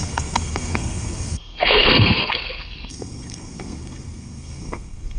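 Small splashes and drips of water as a bass is released by hand into a pond, with a run of sharp splashy ticks. About a second in comes a louder, muffled splash lasting about a second, then it goes quieter.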